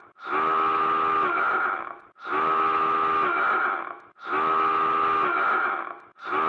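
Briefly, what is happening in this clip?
A looped vocal groan.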